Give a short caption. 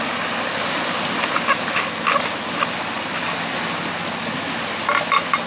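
Steady wash of sea surf on a rocky shore, broken by scattered clusters of sharp knocks and taps of a cleaver used for pounding chilies in a coconut-shell bowl and cutting a lime on the rock.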